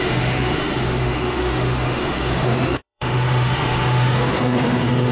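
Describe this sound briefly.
Ultrasonic cleaning tank running under varying oscillator output control.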